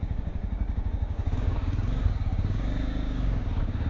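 Motorcycle engine idling: a steady low rumble of rapid, even firing pulses that picks up slightly around the middle.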